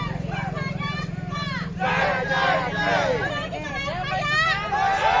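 Many overlapping voices of a marching crowd and onlookers calling and shouting, rising louder about one and a half seconds in and again near the end, over a steady low engine hum.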